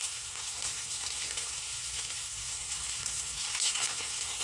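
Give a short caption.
Onions, garlic and green pepper strips sizzling in oil in a nonstick frying pan, a steady hiss with scattered clicks as a wooden spatula stirs and knocks against the pan.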